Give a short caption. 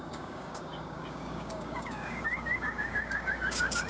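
Chinese hwamei (họa mi) singing.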